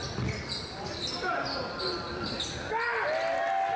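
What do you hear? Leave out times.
Live game sound in a gym: a basketball being dribbled on a hardwood court, sneakers squeaking, and players' voices calling out, echoing in the hall.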